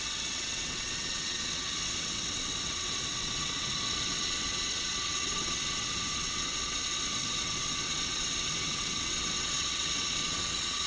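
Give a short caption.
Zipline trolley pulleys running along the steel cable at speed: a steady high whine of several tones.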